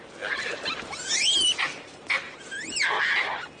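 Monkeys screaming in a fight, with two loud shrill shrieks that rise and fall in pitch, the first about one and a half seconds in and the second near three seconds.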